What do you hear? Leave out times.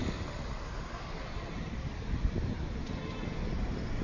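Wind noise rumbling on the microphone over street traffic.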